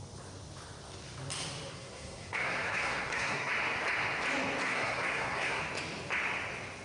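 A sharp table tennis ball hit ends the rally, followed about a second later by a small crowd's applause, with clapping about three times a second for roughly four seconds before it stops.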